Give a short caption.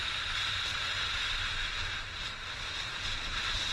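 Honda XR600 single-cylinder enduro motorcycle being ridden: a steady engine and wind rush with a low, buffeting rumble on the microphone.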